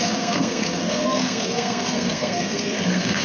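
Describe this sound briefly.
Shredded spicy chicken and basil leaves sizzling in a frying pan as they are stirred, with a green spatula knocking sharply against the pan a few times.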